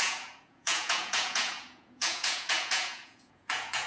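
A mallet striking a wooden chiropractic adjusting tool held against the neck and upper back, as a spinal adjustment. Sharp, quick knocks come in runs of about four, roughly four a second, with short pauses between runs.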